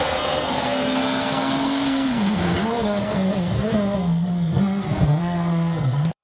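Rally car engine running hard at high revs with one steady note, then from about two seconds in its pitch dips and climbs again and again through throttle lifts and gear changes as the car passes. The sound cuts out briefly near the end.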